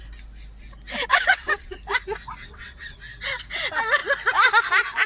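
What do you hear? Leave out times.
A person laughing in a high-pitched giggle, in two spells.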